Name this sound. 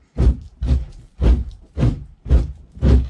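fleshing knife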